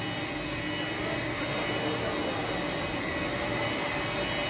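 A plastic film blowing (blown-film extrusion) machine running steadily: a continuous mechanical hum and rush with several constant high tones held over it.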